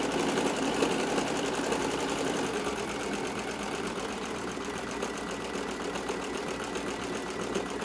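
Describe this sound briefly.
Home sewing machine running steadily at speed, its needle stitching rapidly in free-motion embroidery.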